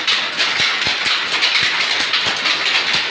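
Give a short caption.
Several power looms running together: a loud, steady, rapid mechanical clatter.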